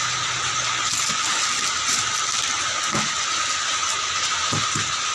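Handling sounds of clothes and small items being moved about: a few light knocks and clicks, the sharpest about two and a half seconds in, over a steady background hiss.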